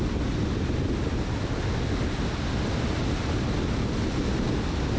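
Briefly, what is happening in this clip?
Steady low rushing noise, heaviest in the low end, unchanging throughout with no distinct events.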